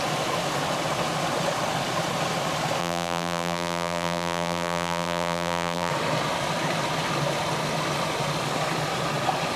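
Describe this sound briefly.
A stream rushing steadily, with a faint tick now and then.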